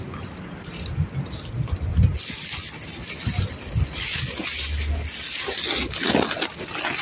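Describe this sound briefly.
Irregular rustling and scuffing, with a few soft low thumps, as someone walks along carrying things.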